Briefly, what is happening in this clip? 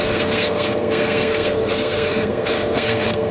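Airbrush hissing in four short bursts with brief gaps between them, over the steady hum of its air compressor.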